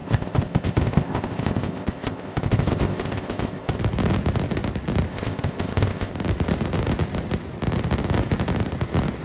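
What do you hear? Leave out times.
Kerala temple fireworks (vedikkettu) going off in a rapid, continuous barrage of loud bangs.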